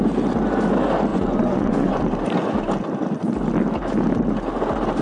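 Motorbike engine running at low speed over a rough dirt lane, with wind buffeting the microphone and a few light knocks from the bumps.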